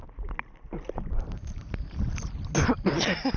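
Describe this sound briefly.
Muffled rushing and gurgling of lake water around a submerged action-camera microphone.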